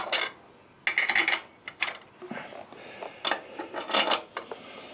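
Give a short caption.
Small metal bolts clinking and rattling in clusters of sharp clicks as a hand rummages through a container of hardware.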